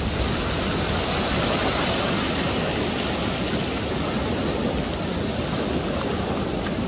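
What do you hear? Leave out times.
Rough storm waves breaking on the shore.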